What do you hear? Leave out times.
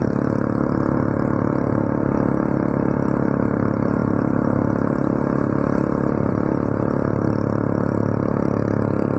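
Honda Revo 110 motorcycle's single-cylinder four-stroke engine running steadily at cruising speed.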